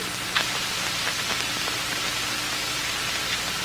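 Steady hiss and low hum of an old, worn television recording, with a few faint clicks, the loudest about half a second in.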